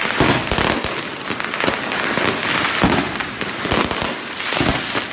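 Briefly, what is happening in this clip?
Fireworks going off in a dense, unbroken series of bangs, with aerial shells bursting and crackling overhead.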